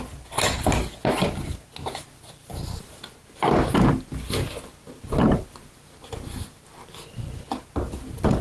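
Hands handling and opening a cardboard product box on a wooden table: irregular scrapes, rustles and knocks of cardboard, the loudest knocks about three and a half and five seconds in.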